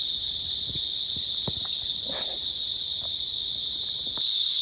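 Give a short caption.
Steady high-pitched chorus of insects chirring, faint, with a few soft knocks and rustles in the foreground.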